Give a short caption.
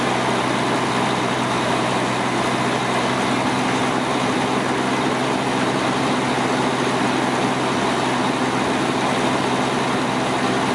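1995 Ford L9000 cement truck's diesel engine idling steadily.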